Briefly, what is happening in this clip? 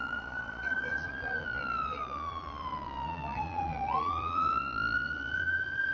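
Emergency vehicle siren sounding a wail.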